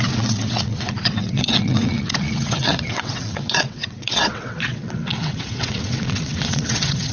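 Digging and scraping through dry, stony soil to unearth potatoes, with many irregular crunches and small stones clicking, over a steady low rumble.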